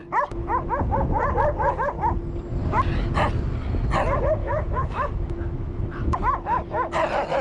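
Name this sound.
dog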